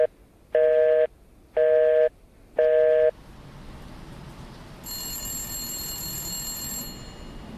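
Telephone busy tone: a loud two-note beep, about half a second on and half a second off, sounding four times before stopping. A steady hiss follows, with a high ringing tone for about two seconds midway.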